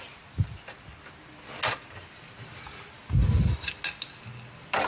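Fluorescent tubes being handled and fitted into a T5 grow light fixture's sockets: a few faint scattered clicks and taps, with a duller low thump about three and a half seconds in.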